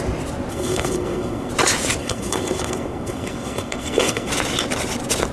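Soft rustling and flicking of a stack of paper cards handled by hand, with a few faint clicks and a slightly louder rustle just under two seconds in.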